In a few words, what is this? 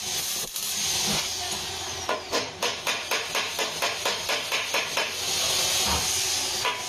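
hiss and knocking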